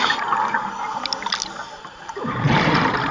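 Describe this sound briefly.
Scuba diver breathing through a regulator underwater.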